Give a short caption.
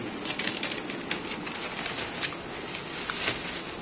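Thin plastic bag rustling and crinkling as bitter gourds are pulled out of it and tipped into a plastic colander, with scattered sharp crackles throughout.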